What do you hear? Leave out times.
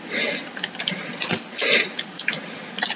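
Plastic shrink-wrap being picked at and pulled off a CD case by hand.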